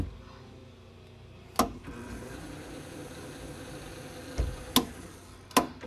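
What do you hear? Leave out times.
Benchtop milling machine running with a drill bit in the chuck, drilling aluminium strut-end blanks: a steady motor whine.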